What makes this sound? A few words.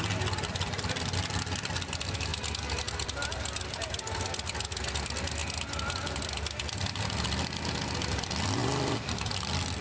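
truck engine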